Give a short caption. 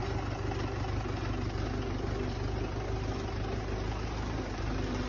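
Diesel engine of a Mahindra tractor running steadily while the tractor drives along a muddy track, heard close up from the driver's seat.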